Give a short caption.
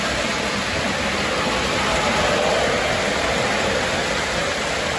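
Model electric trains running on a three-rail layout: a steady rumble of wheels on track and motors.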